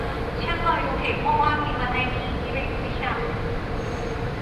Walking in the station platform
Sony PCM D50+ Soundman OKM II